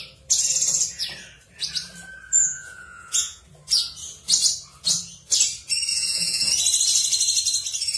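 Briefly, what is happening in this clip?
Caged blue-winged leafbird (cucak cungkok) singing a fast run of sharp, high notes.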